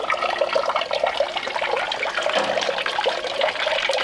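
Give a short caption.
Water running steadily from a pipe into a wooden trough, with small splashes and dribbles as a wet puppy is washed by hand under it.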